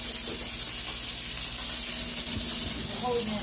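Steady hiss of butter sizzling in a hot frying pan, with a faint short whine from a dog near the end.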